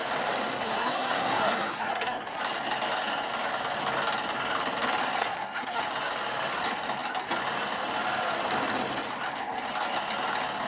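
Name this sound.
wood lathe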